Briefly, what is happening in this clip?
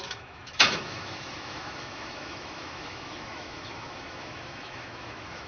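Light clicks and clinks.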